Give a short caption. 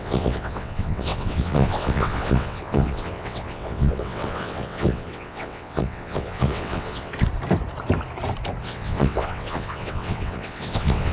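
Kayak paddling in a shallow river: paddle strokes splashing, with irregular knocks against the kayak.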